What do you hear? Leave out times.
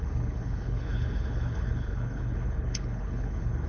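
Steady low rumble of a car driving, engine and road noise heard from inside the cabin, with a few brief, fainter higher sounds over it.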